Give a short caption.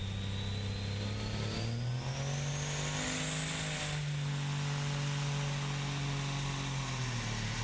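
Semi tractor's diesel engine at full power under heavy load, dragging a weighted pulling sled.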